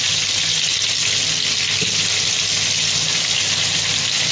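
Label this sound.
frying pan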